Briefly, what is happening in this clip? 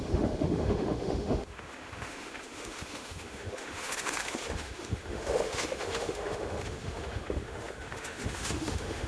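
Mountain bikes rolling over a dry, leaf-covered dirt trail, tyres crunching through fallen leaves, with wind buffeting the microphone.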